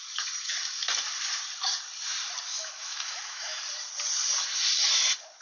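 Crinkling and rustling of handled packaging, with sharp crackles throughout, growing loudest for about a second near the end.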